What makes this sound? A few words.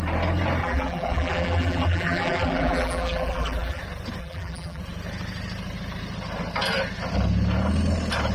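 diesel engine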